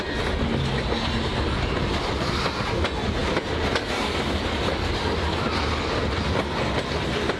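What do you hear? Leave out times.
Loaded covered hopper cars of a grain train rolling past: a steady rumble with the continual clatter of steel wheels on the rails.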